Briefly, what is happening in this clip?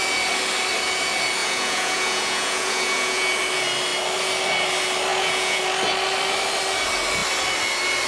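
Electric rotary buffer running steadily, a steady whine over the hiss of its curved pad rubbing compound into the van's painted body.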